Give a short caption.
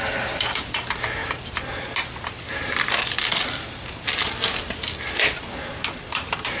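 Irregular small metal clinks, knocks and scrapes as a copper tube in a brass fitting is worked against a socket on a workbench.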